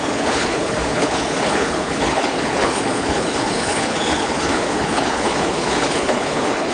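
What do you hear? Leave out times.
A New York City subway train running on the track in an underground station: a steady rumble of steel wheels on rail with repeated clicks over the rail joints and a steady whine.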